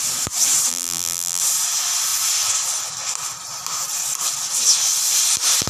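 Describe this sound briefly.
Cutting torch flame hissing steadily as it cuts through an excavator bucket bushing.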